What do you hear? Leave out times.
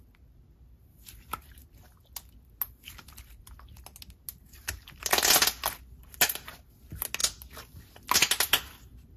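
Thick, chewy putty-like slime being squeezed, pressed flat and stretched by hand, making many small sticky clicks and pops.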